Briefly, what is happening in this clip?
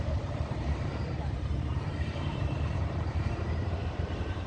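Busy city-street traffic with a steady low rumble of engines. Vehicle horns give several short honks throughout.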